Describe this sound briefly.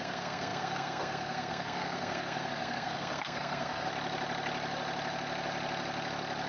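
Rural King RK24 subcompact tractor engine idling steadily, with a few short sharp clicks over the top.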